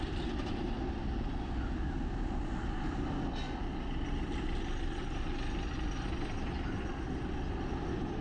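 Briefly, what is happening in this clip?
Steady road and wind noise from riding a motorcycle in traffic: wind rushing over the microphone with the sound of surrounding vehicles.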